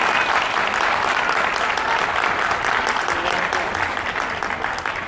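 Audience applauding with many hands clapping, dying away near the end.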